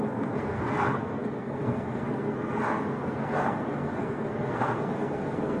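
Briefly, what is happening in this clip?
Steady road and engine noise heard inside a moving car's cabin.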